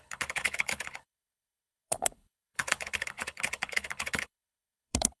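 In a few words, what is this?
keyboard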